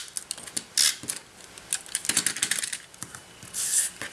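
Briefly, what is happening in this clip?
Snail tape-runner adhesive dispenser clicking and rasping as it lays adhesive on cardstock, mixed with cardstock being handled and pressed down. A string of short clicks and brief rasps.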